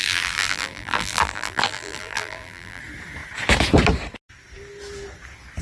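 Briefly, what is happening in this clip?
Sheets of printer paper being handled and turned over: rustling and crisp flicks of paper.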